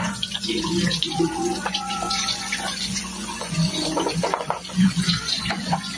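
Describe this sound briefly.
Tap water running from a kitchen faucet into a sink while dishes are washed by hand, with frequent short clinks and knocks of plates and pans.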